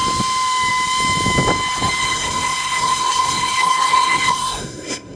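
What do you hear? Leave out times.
Circular saw trimming plywood, its motor whine dipping in pitch under load and recovering, in a few short stretches.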